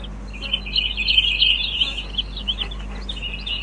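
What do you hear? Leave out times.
Birds chirping over and over in short, high bursts, with a few harsher, coarser calls in between.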